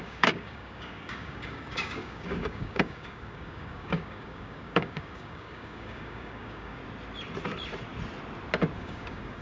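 Plates clacking and scraping against the hard plastic trim panel of a Mitsubishi Pajero's rear door as they are tried in its storage pocket. It comes as a handful of separate sharp knocks over a faint steady background.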